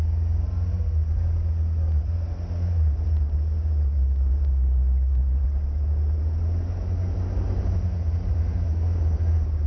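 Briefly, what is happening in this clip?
Goes 520 quad's engine running and revving as it is ridden on gravel, its pitch rising and falling.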